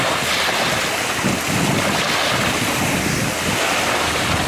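Wind buffeting the microphone in irregular gusts, over the wash of choppy lake water.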